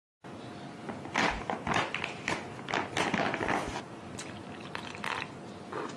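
A metal spoon scraping and clinking against bowls as homemade yeast starter is scooped into flour in a glass bowl: a run of irregular sharp clicks and scrapes, busiest in the first few seconds and then sparser.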